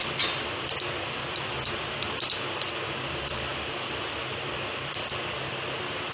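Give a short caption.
Cooking oil heating in a kadai, crackling with scattered sharp pops over a faint steady hiss.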